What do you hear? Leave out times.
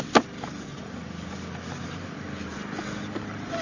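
Steady low motor hum with a few sharp clicks scattered through it, while a sewer camera's push cable is hauled back out of the pipe.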